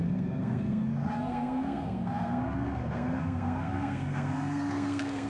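Car engines running and revving, their notes rising and falling.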